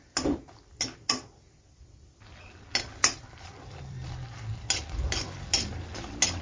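Dry red chillies being stirred in a little oil in a pan, a metal spoon clinking and scraping against the pan. There are a few sharp clicks in the first half and a quicker run of them in the second half, over a low hum that builds from about two and a half seconds in.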